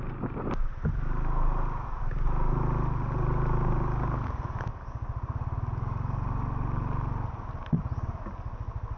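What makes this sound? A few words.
scooter engine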